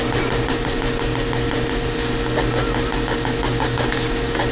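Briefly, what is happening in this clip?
Derwent Drawing colored pencil scratching on paper in quick, short back-and-forth strokes, shading an area darker, over a steady low hum.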